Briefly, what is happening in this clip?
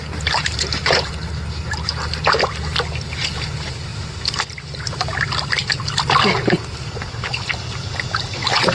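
Icelandic Sheepdog puppies splashing and paddling in the water of a plastic wading pool: many short, irregular splashes and sloshes.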